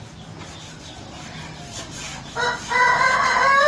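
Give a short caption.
Hand-sanding of a Vespa PTS 100 Special's steel body panel, a steady rubbing in repeated strokes.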